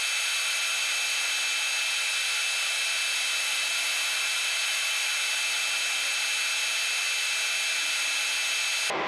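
Metal lathe cutting the muzzle face and crown bevel of a rifle barrel: a steady, loud cutting noise with several held high-pitched tones. It starts abruptly just after the beginning and cuts off abruptly near the end.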